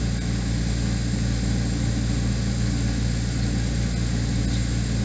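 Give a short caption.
Steady low machine hum of the room's background noise, unchanging throughout.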